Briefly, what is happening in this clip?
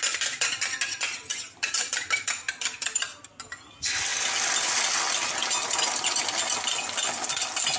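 A utensil clinking rapidly against a bowl as eggs are beaten.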